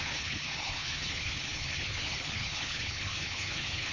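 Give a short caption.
Band sawmill (a Bandsaw36 from Pandan, Taiwan) running steadily, its vertical blade ripping lengthwise through a mahogany log. A low machine hum lies under a continuous hiss of the cut.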